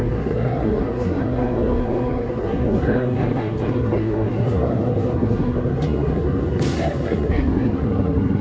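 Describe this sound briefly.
A 2009 New Flyer D40LFR city bus under way, heard from inside: its Cummins ISL diesel engine and Voith D864.5 automatic transmission running steadily, with a tone that slowly rises and falls as the bus changes speed.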